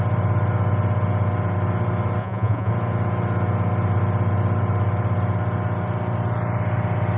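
Steady low hum of running machinery, with a fine, even pulsing.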